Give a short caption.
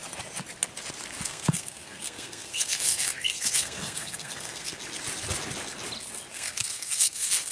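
Gloved hand scraping and rummaging through loose soil and a heap of corroded metal scrap, making rough rustling and scraping noises throughout. Over it a nightingale sings in short runs of quickly repeated high notes, several times.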